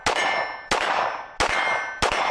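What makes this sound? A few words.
pistol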